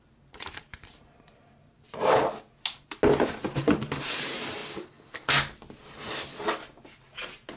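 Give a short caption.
LEGO pieces and their plastic bags being handled: scattered clicks and clatters of plastic bricks.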